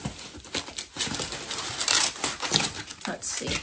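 Plastic packaging crinkling and rustling in quick, irregular crackles as a parcel is unpacked by hand.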